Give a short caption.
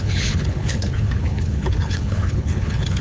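Puppy's claws and paws lightly clicking and pattering on a wooden shelf as it walks about, a few scattered soft ticks.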